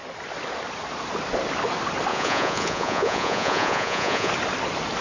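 Small waves lapping and splashing against a rocky shore, fading in over the first second or so and then running on steadily, with a couple of faint high ticks about three seconds in.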